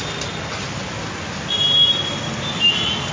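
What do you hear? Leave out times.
Steady rumble of road traffic, with a few sharp clicks scattered through it.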